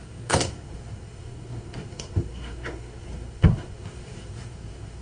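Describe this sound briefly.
Chrome-vanadium sockets, extension bars and ratchet being handled in their case: about eight scattered metallic clicks and knocks as the tools are worked in and out of the tight insert.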